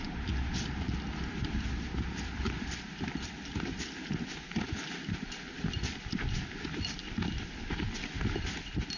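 A hiker's footsteps on a dirt and gravel trail: steady steps, each a crunchy scuff of boots on grit and small stones, about one a second.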